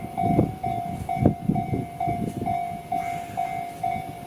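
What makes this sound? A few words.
level crossing bell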